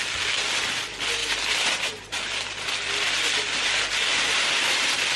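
Gift wrapping rustling and crinkling as a parcel is unwrapped by hand.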